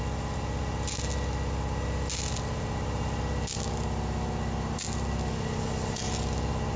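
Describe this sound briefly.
Soft wash system spraying a stream from its gun's nozzle tip onto concrete, over a steady low machine hum.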